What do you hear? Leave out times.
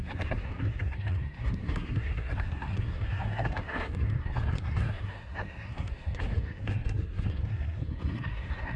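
Mountain bike ridden over a rough natural trail, with tyres crunching and the bike rattling in frequent short clicks and knocks, under a heavy steady rumble of wind on the action-camera microphone.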